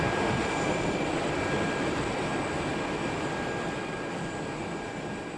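Boeing 767-300ER's GE turbofan engines running as the jet rolls along the runway: a steady roar with a few thin high whining tones, slowly fading.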